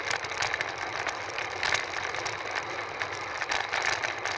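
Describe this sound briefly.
Steady rush of wind and road rattle on a bicycle-mounted camera speeding downhill: a constant hiss with many small clicks and jolts from the road surface.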